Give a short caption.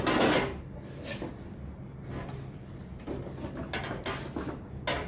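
Clear plastic drawers of a makeup organizer being slid out and handled: a few sharp plastic knocks and clacks.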